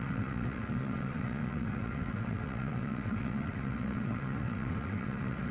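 Steady low background hum, like a fan or air handling, with no distinct events.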